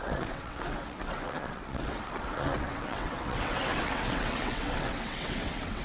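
Road traffic on a wet road heard over wind rumble on a running camera's microphone; a van passes from behind about four seconds in, its tyres hissing on the wet tarmac.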